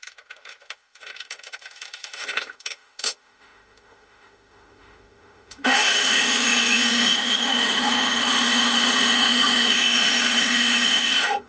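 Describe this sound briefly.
A few light clicks and knocks.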